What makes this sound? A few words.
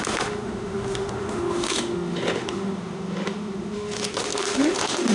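chip bag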